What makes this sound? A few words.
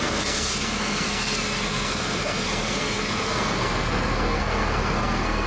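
truck engine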